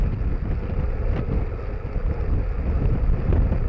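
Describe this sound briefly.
Steady, loud wind rush on the microphone of a bicycle-mounted camera while riding at speed on a tarmac road.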